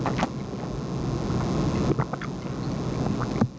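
Water being poured into a glass close to the lectern microphone: a rushing noise that builds steadily, with a few light clinks, and cuts off suddenly near the end.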